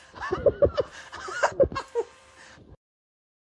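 A man yelping and laughing in short bursts after his finger touches a spinning cooling fan, over the fan's faint steady hum. All sound cuts off abruptly about two and a half seconds in.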